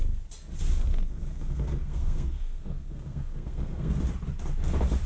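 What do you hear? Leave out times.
Gusty wind buffeting the microphone.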